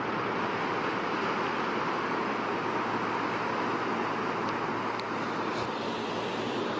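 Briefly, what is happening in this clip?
Atlantic surf breaking on a sandy beach: a loud, continuous rush of waves.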